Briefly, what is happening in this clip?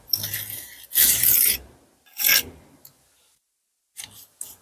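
Steel pointing trowel scraping lime mortar off a hawk and working it into brick joints: a run of short scrapes.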